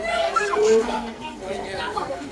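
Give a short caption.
A crowd of young children's voices chattering and calling out over one another, with high-pitched shouts and squeals.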